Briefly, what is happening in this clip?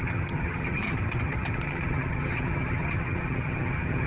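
Steady low rumble of a car, heard from inside the cabin, with light clicks and rustles of a gift box and its contents being handled.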